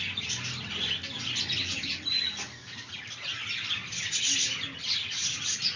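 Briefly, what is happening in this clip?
Flock of budgies chattering and chirping in a dense, continuous warble.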